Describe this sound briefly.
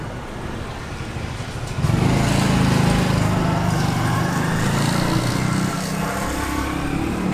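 Street traffic.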